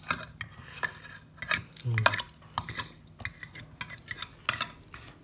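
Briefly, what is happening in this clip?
Spoons and forks clicking and scraping against plates as people eat, in quick irregular clinks.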